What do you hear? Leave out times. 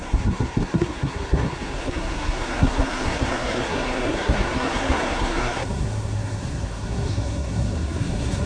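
Sleeper train carriage running on the track, heard from inside: a steady low rumble and rattle.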